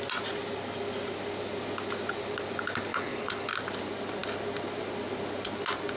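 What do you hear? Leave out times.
Small sharp clicks and ticks of a small screwdriver turning a screw in the plastic terminal block of a PIR sensor, coming in irregular little clusters as the wire is clamped down.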